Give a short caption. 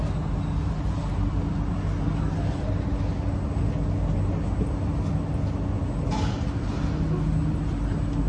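Steady hum and low rumble inside the carriage of a Kawasaki C151A metro train, with constant humming tones over the rumble.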